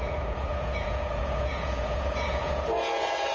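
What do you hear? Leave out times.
A diesel freight locomotive sounds its multi-note horn in two long blasts as the train approaches.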